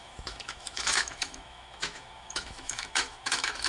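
Sony TC-WA8ESA double cassette deck's transport buttons and mechanism clicking and clunking, about ten irregular sharp clicks, bunched together near the end.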